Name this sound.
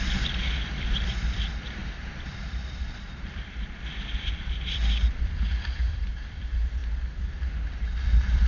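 skiing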